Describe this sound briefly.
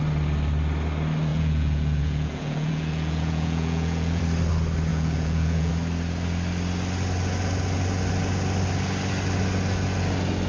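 Pitts Special aerobatic biplane's piston engine and propeller droning steadily, heard from inside the cockpit.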